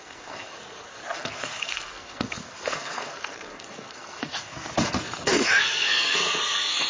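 Oars knocking and clunking in the oarlocks of a metal rowboat as it is rowed hard, with louder knocks about four and a half seconds in. Near the end a high-pitched, wavering voice rises over it.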